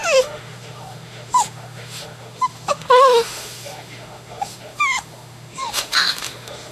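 An eight-week-old German Shorthaired Pointer puppy giving a string of short, high yips and little barks, spaced about a second apart.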